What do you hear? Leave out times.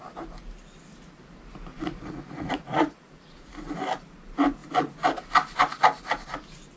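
Pointed wooden stylus scraping the black coating off scratch-art paper in rapid short back-and-forth strokes.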